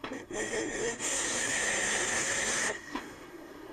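A long draw on a tube vape mod: a steady hiss of air pulled through the atomizer for nearly two seconds, with a faint thin whistle, cutting off abruptly, then a small click.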